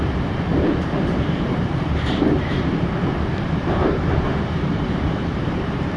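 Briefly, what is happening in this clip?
Moscow metro train running through the tunnel between stations, heard inside the car: a steady rumble of wheels on rail. A few brief knocks come through it.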